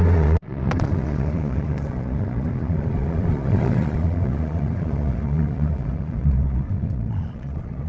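Steady road, engine and wind noise inside the cab of a moving VAZ-21213 Niva at highway speed, an even rush without distinct tones. Near the start the sound drops out abruptly for an instant, then picks up again.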